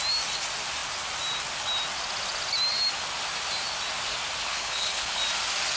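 Steady high hiss of night-time outdoor ambience, with a few short high chirps scattered through it.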